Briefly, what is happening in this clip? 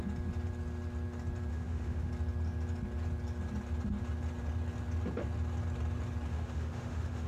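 Drag-racing cars, one a fast door car, idling steadily at the starting line.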